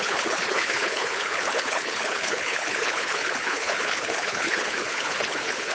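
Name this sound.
river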